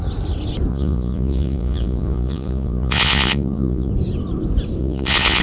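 Sony A7III mechanical shutter firing two short bursts of rapid clicks, a little past halfway and again near the end, over small birds chirping.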